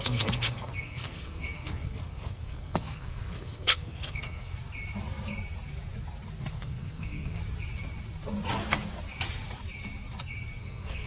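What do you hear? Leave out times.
Jungle insect chorus: a steady high-pitched insect drone with a cricket-like insect chirping in short repeated calls, over a low rumble.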